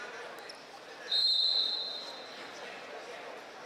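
A referee's whistle blows once, a single steady shrill note lasting under a second, about a second in, over the steady murmur of the crowd in a large gym.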